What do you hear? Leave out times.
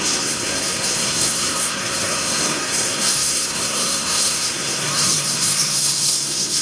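Kubota L3901 tractor's three-cylinder diesel engine running close by while pulling a disc harrow, with a steady rasping from the harrow working the ground.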